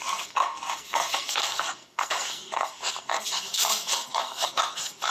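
Scissors cutting through pattern paper: an irregular string of crisp snips, about two or three a second, as the armhole is cut out.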